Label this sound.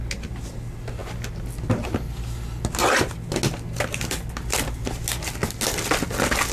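card pack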